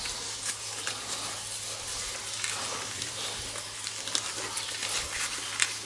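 Light handling of a 1/6-scale action figure's cloth costume and backpack straps: soft rustling with a few small clicks, over a steady low hum.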